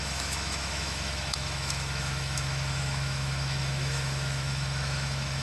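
A motor running with a steady low hum, and one sharp click about one and a half seconds in.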